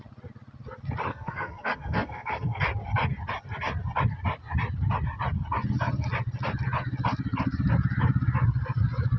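Dog with its head down a snake burrow, whimpering and yipping in quick short bursts, about three or four a second, as it paws at the earth. A low rumble grows under it in the second half.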